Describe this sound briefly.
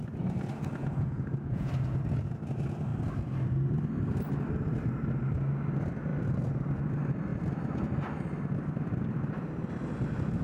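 Car driving at steady speed, heard from inside the cabin: a continuous low drone of engine and road noise, with a couple of brief clicks.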